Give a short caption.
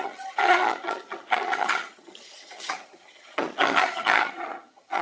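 Half-inch steel threaded rod being pushed through the drilled wooden end plugs of a hollow hexagonal blank, its threads scraping and rattling against the wood.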